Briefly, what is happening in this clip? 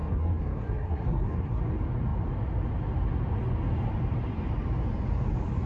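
Steady road and tyre noise heard inside a car's cabin while cruising along a highway, mostly a low rumble.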